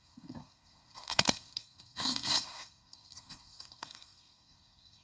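Transport box being cut open: two tearing sounds, a short one about a second in and a longer one just after, then a few faint clicks.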